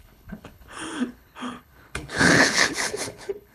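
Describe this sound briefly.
Breathy, wheezing laughter and gasps from a teenage boy.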